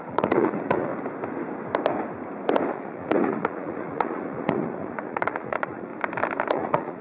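Fireworks display: aerial shells bursting in a quick series of sharp bangs and pops, several a second, with a denser run of rapid pops about five to seven seconds in.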